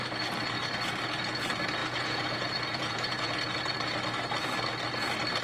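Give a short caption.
Metal lathe running steadily at slow speed while a carbide-insert boring bar cuts the bore of a cast iron valvebody casting, with a thin steady high whine over the machine noise.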